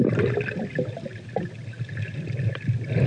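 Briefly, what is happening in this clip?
Splashing as a snorkeler ducks under the surface.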